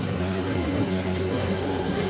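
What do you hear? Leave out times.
Walker T27i zero-turn mower's Kohler engine and leaf-vacuum blower running as a steady hum.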